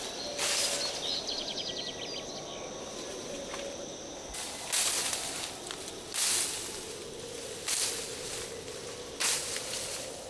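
Four sharp cracking strikes, evenly spaced about a second and a half apart, each dying away quickly, over a faint steady outdoor background.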